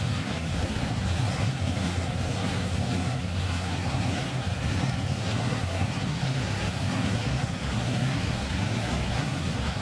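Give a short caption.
Monster truck engine running steadily with a deep, even note.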